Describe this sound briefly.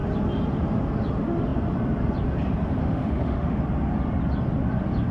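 Steady low background rumble.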